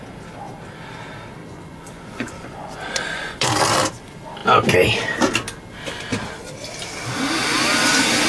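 Metal tools being set down and handled on a mill-drill table, with a few sharp knocks around the middle. Near the end the mill's spindle motor starts, its whine rising in pitch as it spins up to speed for drilling.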